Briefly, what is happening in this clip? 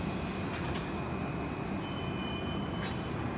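HM-ZD350K rigid box making machine running: a steady mechanical hum with a constant high whine and frequent irregular clicks and knocks.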